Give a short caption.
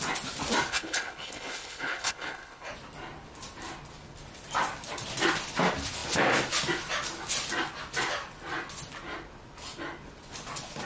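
Two dogs, a miniature bull terrier and a smaller brown-and-white dog, play-fighting.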